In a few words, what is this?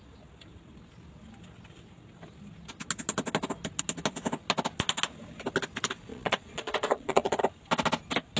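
tile scraping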